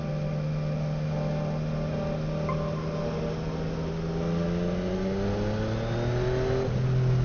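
Yamaha XSR900's inline-three engine through an SC Project 70s conical exhaust, heard from the rider's seat while riding: the engine pulls under throttle with its revs climbing steadily, then eases about seven seconds in.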